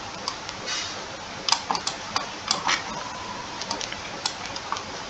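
Several light clicks at irregular intervals over a quiet, steady hiss.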